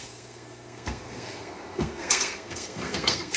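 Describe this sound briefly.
Scattered clanks and knocks as a car tyre on an alloy wheel is handled and set onto a tyre-changer machine.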